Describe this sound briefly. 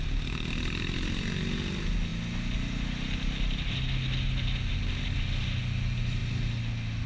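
Motorcycle engine running while being ridden, its pitch rising and falling as the rider accelerates, shifts and eases off through the bends, with wind rushing over the microphone.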